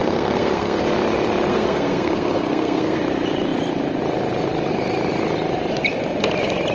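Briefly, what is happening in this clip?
Go-kart engine running hard, its pitch rising and falling gently as the throttle comes on and off through the corners.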